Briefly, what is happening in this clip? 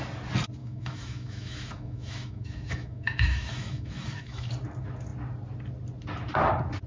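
Thick wooden rolling pin rolling out pide dough on a floured wooden board, with soft rubbing strokes and a dull thump.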